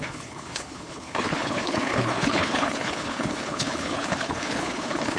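A large pot of water boiling hard over a wood fire: a steady bubbling that starts, heard close up, about a second in. Before it, a few light metal clinks as the pot's metal lid is lifted off.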